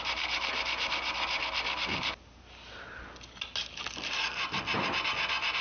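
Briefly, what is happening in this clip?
Wet/dry sandpaper on a hand sanding block rubbed in rapid back-and-forth strokes along a san mai steel knife blade.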